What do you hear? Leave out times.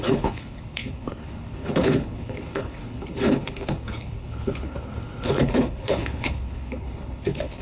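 Narrow hand chisel scraping and levering waste out of a mortise in oak: irregular scratchy scrapes with a few sharp cracks and clicks as chips break free, and chips brushed off the wood.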